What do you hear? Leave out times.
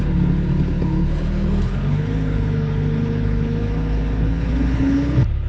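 Trencher engine running, its pitch rising and falling as the load changes.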